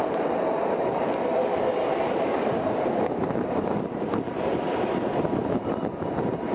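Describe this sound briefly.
Drilling rig machinery running: a loud, steady mechanical din without a clear rhythm.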